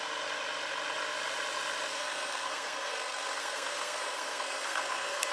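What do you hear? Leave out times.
Large electric RC scale helicopter (AS-350 Ecureuil model with a 2.5 m rotor) in flight: its electric drive and rotors make a steady hum of several pitches.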